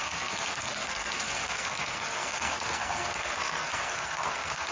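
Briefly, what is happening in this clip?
HO-scale model train running past on its track: a steady metallic rattle of small wheels on the rails, with fine clicking over the rail joints.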